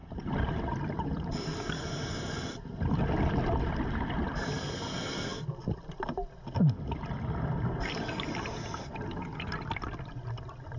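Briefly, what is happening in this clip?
A scuba diver breathing underwater through an Atomic regulator: each exhale is a burst of rushing, gurgling bubbles, several times over, with a hiss on the inhales in between.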